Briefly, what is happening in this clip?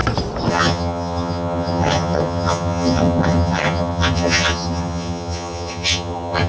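Steel gears and the cover plate of a chain hoist's gearbox being fitted by hand: scattered sharp metal clicks and clinks.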